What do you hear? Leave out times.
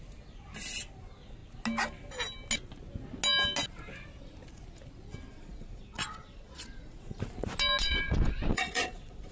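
Steel serving spoon clinking against a steel wok and plate as curry is dished out, a few scattered clinks and scrapes, with hens clucking now and then.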